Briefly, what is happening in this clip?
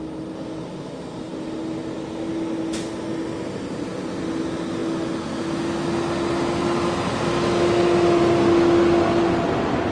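City garbage truck driving up and passing close, its engine running with a steady drone that grows louder as it nears.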